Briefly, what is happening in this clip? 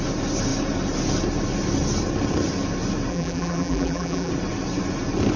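Steady low drone of motor-vehicle engines.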